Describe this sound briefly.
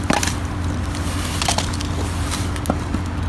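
Small hatchet splitting thin firewood sticks into kindling: many sharp wooden chops and knocks as the blade bites and the stick is struck down on a wooden chopping block, in irregular runs of a few strikes.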